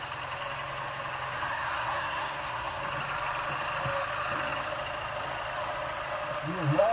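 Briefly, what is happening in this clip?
Ural sidecar motorcycle's flat-twin engine idling and running at walking pace in slow traffic beside idling trucks, a steady engine sound throughout.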